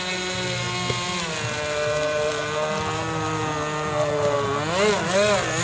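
Radio-controlled model boat's small engine running at high revs on the water, a steady buzzing drone whose pitch dips and rises about three times near the end as the throttle is eased and opened again.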